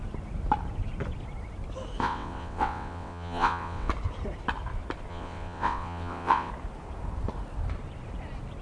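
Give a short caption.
Stunt scooter wheels rolling on a hard court surface, with irregular sharp clacks as the scooter's deck and wheelie bar tap down during manual attempts.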